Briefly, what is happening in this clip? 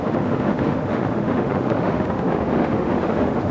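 Steady noise of a small boat under way on the river, its motor running, with wind buffeting the microphone.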